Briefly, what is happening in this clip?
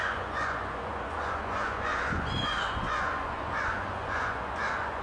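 Birds calling.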